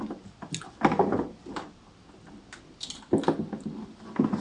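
Hard plastic toolbox and its tray being handled: a few scattered light clicks and knocks of plastic, with a quiet stretch about two seconds in.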